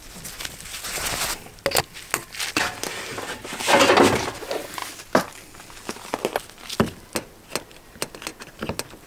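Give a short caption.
Work gear being handled.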